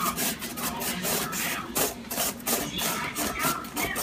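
Yellow squash being rubbed back and forth across the blades of a handheld plastic veggie strip slicer, a rasping scrape with each stroke, about three strokes a second.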